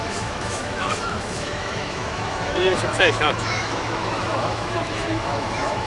IronMan 2014 Bad Vilbel, Germany - IronMan 2014 - Cheers during bike competition
Germany, Bad Vilbel Sud, Frankfurt Metropolitan area
IronMan 2014 - Bike competition
People cheering with cowbells and rattles
Recorder: Zoom H6
Mic: SGH-6 with windjammer